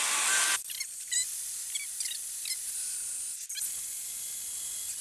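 A 1 5/8-inch hole saw on a cordless drill cutting slowly through a plastic body panel: a steady hissing rasp broken by several short squeaks.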